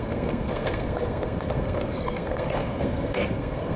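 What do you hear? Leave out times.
Scattered light clicks and taps of a plastic steam-iron housing and tools being handled while the iron is taken apart.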